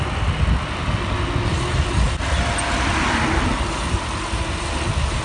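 Wind buffeting the microphone of a camera carried on a moving bicycle: a steady, gusty low rumble with road hiss above it.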